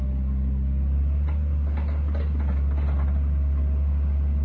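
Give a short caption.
JCB 8080 midi excavator's diesel engine running with its note stepping up and down as the hydraulics take load while the machine slews and works its boom, with several sharp knocks and clunks along the way.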